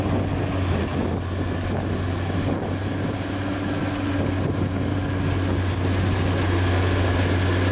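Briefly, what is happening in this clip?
Prinoth AHWI Raptor 800 tracked forestry mulcher at work: its 640 hp diesel engine running steadily under load with a deep hum, while the front mulching head grinds through stumps and logs. A thin high whine sits above it and drifts up and down in pitch.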